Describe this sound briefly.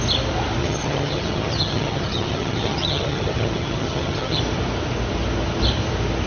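Outdoor ambience: a continuous high-pitched insect trill.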